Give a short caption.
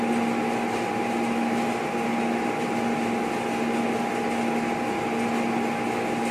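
A steady hum with two steady tones, one low and one mid-pitched, over a faint even hiss.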